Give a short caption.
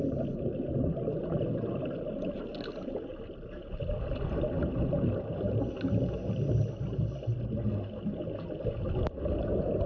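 Underwater sound of a scuba diver breathing through a regulator.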